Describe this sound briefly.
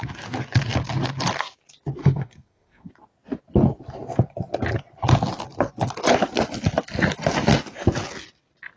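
Foil trading-card packs and a blaster box's cellophane wrap crinkling and tearing as they are handled and opened.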